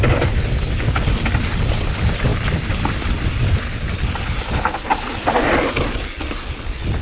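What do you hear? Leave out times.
Wind buffeting the microphone of a mountain bike ride, a steady deep rumble with scattered rattles from the bike over rough trail.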